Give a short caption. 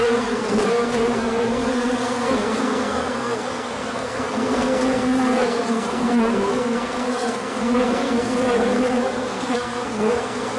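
Honey bees buzzing in a dense, steady hum whose pitch wavers slightly.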